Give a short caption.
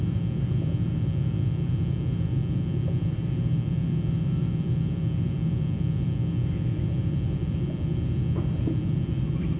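Steady low rumble and electrical hum from an outdoor webcam's microphone.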